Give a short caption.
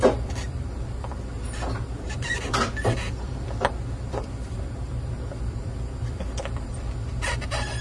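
Soldering iron tip working on a circuit board's solder joints while a control is desoldered: scattered faint clicks and short scrapes over a low steady hum.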